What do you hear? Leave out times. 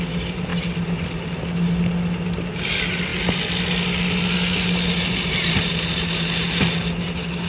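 Electric motors and geared drivetrains of 1/10-scale RC rock crawlers whining as they crawl up a rock crack, with tyres scrabbling on stone.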